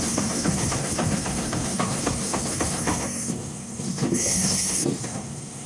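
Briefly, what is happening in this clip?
HIGHTEX 733-30 long-arm extra-heavy-duty lockstitch sewing machine stitching webbing onto heavy tarpaulin, with a steady hiss over the running of the needle.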